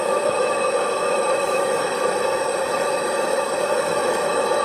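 Propane torch flame blowing steadily into the end of a copper bending pipe, making a constant rushing noise with steady tones running through it.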